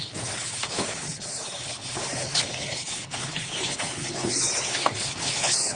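A cloth rag rubbing boiled linseed oil onto a wooden axe handle: a faint, steady rubbing hiss with a few light ticks.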